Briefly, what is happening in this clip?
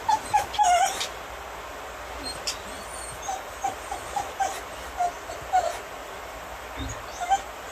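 Dog whimpering: short, high whines coming in several clusters of quick cries, with a few faint clicks among them.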